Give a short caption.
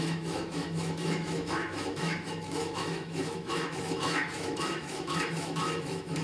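Round chainsaw file rasping back and forth in quick, steady strokes inside the hole of a DK1 Death Klutch gopher trap's metal trigger, sharpening the inside of the hole.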